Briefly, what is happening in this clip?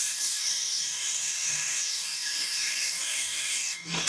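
Compressed air blasting from a blow gun through a hose venturi, a steady loud hiss with a thin whistle, drawing old dirt and residue out of a small engine fuel tank as an air-powered vacuum.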